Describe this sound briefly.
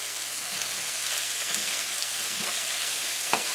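Black-eyed peas frying in oil in a nonstick pan, a steady sizzle, while a spatula stirs them, with scattered short scrapes and knocks of the spatula against the pan.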